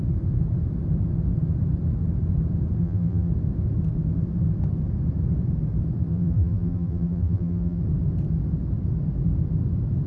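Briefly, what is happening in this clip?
Airliner cabin noise in flight: the steady low rumble of the jet engines and the airflow over the fuselage, heard from inside the cabin at a window seat beside the engine.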